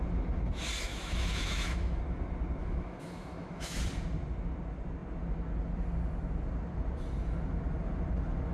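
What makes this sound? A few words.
air brake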